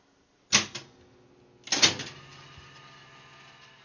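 Jukebox mechanism clunking twice, about a second apart. After the second clunk a steady low hum sets in as the machine runs.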